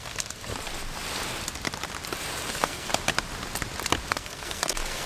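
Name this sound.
blowing on embers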